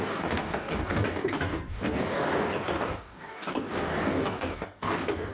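Skateboard wheels rolling back and forth on a wooden indoor mini ramp, a loud rumble that echoes in a small room. It dips briefly a little past halfway, and sharp clacks of the board hitting the ramp come about one and a half, three and a half and four and a half seconds in.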